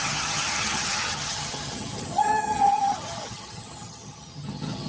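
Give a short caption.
A 500-horsepower turbo-diesel Toyota Hilux off-road drag truck running down a dirt strip, heard from inside its open, windscreen-less cab: a steady rush of engine and wind noise.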